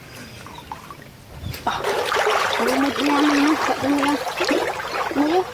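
Creek water splashing and sloshing as people wade through it, starting about one and a half seconds in after a single sharp click. A person's voice sounds briefly over the splashing.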